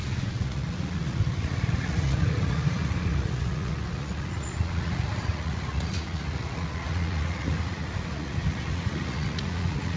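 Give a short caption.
Street traffic: vehicle engines running and passing close by.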